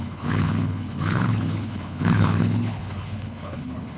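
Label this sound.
car engine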